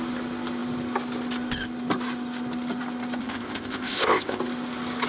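A foam boat hull being handled and turned over on its stands: scattered light clicks and knocks, with a louder rubbing scrape about four seconds in. A steady low hum runs underneath.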